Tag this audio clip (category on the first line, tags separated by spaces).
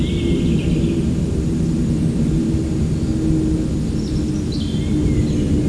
Soundscapes > Nature
natural-soundscape alice-holt-forest sound-installation Dendrophone weather-data soundscape data-to-sound phenological-recording nature artistic-intervention field-recording raspberry-pi modified-soundscape